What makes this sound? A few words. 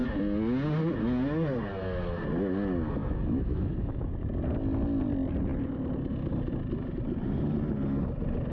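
dirt bike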